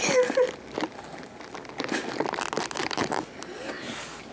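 Rustling and crackling handling noise from a hand moving right against the camera and its microphone, in two clusters of dense crackles: one at the start and one about two to three and a half seconds in.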